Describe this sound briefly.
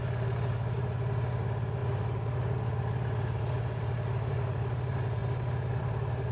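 Golf cart running along a cart path.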